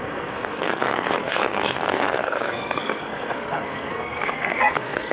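Yellow-naped Amazon parrot making high squeaks and warbling chirps, against a patter of small clicks. A quick rising whistle comes near the end.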